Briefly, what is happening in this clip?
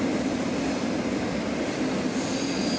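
Astra IVA metro train approaching through the tunnel and pulling into the station.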